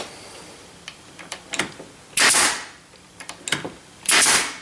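Porter-Cable pneumatic brad nailer firing twice, about two seconds apart: each shot is a sharp crack followed by a short hiss of air. Fainter clicks and knocks come between the shots.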